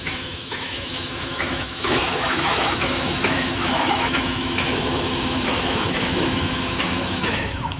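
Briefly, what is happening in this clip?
Hyundai 105-bar, 1400 W electric pressure washer spraying a high-pressure water jet onto a concrete floor.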